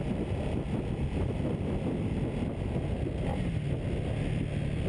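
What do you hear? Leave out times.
Ducati Multistrada 1200S L-twin engine running at speed on a winding road, its note rising and falling in places, under a steady rush of wind on the bike-mounted camera.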